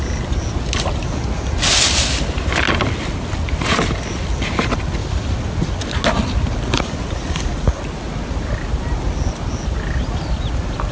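Close handling noises: a short rustle about two seconds in, then a few sharp clicks and taps, as a plastic bucket and a small plastic cup are handled among dry grass.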